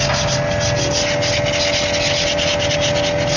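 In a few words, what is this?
rubbing on metal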